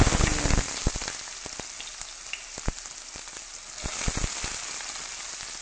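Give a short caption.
Sliced red onion dropped into hot cooking oil in a frying pan.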